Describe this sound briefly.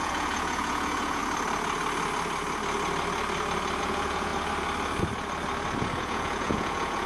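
1998 Blue Bird TC2000 rear-engine school bus's diesel engine idling steadily, with irregular low thumps over it.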